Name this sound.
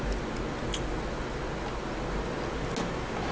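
breathing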